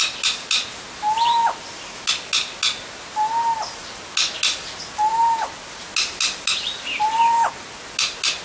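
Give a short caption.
Grey-headed bushshrike bill-snapping.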